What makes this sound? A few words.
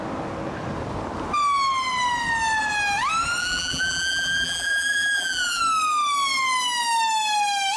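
ambulance siren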